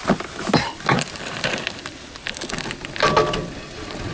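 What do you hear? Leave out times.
Scattered metal knocks and clicks as a new trailer brake drum and hub is handled and slid onto the axle spindle.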